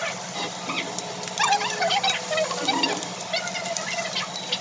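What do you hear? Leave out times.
Samgyupsal (pork belly) and seafood sizzling on a tabletop electric grill: a steady crackle full of small pops and thin squeaks of spitting fat, with occasional light clicks of metal tongs, over a steady low hum.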